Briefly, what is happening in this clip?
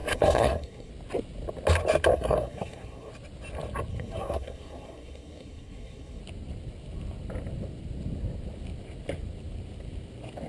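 Camera handling noise.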